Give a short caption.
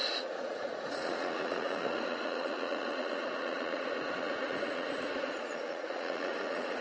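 Radio-controlled scale model trucks driving over a dirt pile: a steady mechanical running sound from their motors and drivetrains.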